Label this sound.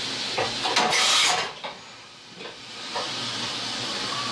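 CNC mill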